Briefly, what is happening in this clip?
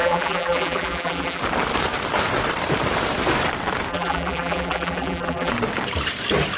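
Water running from a kitchen tap into a sink while dishes are washed, with a scatter of sharp clinks and knocks of glassware and crockery.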